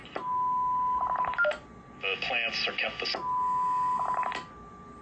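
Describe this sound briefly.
Rohde & Schwarz EK 893 HF receiver running its built-in self-test at power-up.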